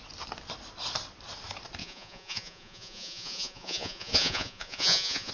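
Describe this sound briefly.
Paper banknotes and cash envelopes being handled: soft crinkling and rustling with scattered small clicks.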